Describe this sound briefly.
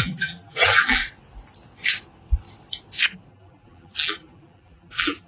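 Slime being squeezed and pulled by hand: bursts of wet crackling and popping, with scattered single clicks between them.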